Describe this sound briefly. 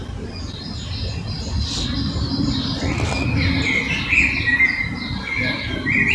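Songbirds chirping and singing.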